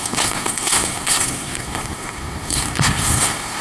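Footsteps on bare dirt ground: a few separate soft scuffs and knocks, the sharpest about three seconds in.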